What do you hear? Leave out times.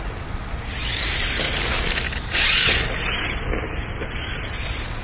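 HSP 94123 1/10 brushless RC drift car's electric motor whining up and down in pitch as it drives and slides on asphalt, over a steady low rumble. There are two louder rushing bursts.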